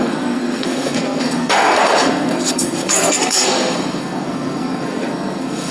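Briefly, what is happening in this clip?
Metal clinks and knocks as parts and a caliper are handled against the steel slats of a fiber laser cutter's bed, over a steady low machine hum.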